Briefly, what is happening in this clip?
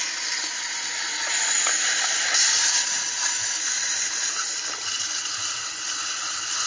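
Shower running.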